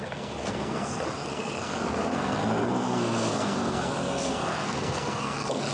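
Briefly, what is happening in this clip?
Wind rushing over the microphone and tyres rolling on asphalt during an electric mini bike ride, with a few sharp knocks.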